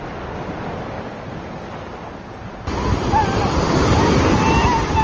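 Small waves washing up over a sandy shore, then, after a cut about three seconds in, louder surf breaking on the beach.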